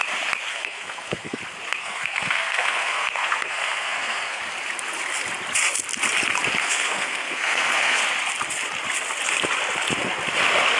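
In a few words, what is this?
waves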